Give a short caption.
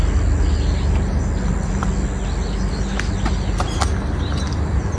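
Outdoor ambience on a hilltop above a city: a steady low rumble from wind and the distant town.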